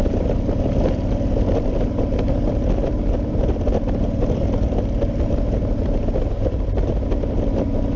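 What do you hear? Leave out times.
Honda VTX1300C's liquid-cooled V-twin engine running steadily while riding, under a constant low rush of wind and road noise.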